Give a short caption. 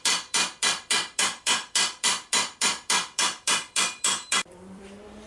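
Planishing hammer striking a sheet-metal armour vambrace held over a flat stake.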